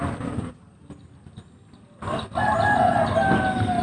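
After about a second and a half of near silence, a long drawn animal call starts in the background partway through. It is held on one note and slowly falls in pitch.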